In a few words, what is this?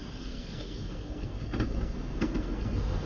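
steam whistle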